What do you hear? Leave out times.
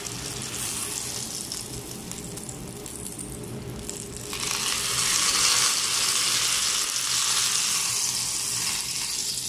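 Eggplant omelette shallow-frying in oil in a nonstick pan.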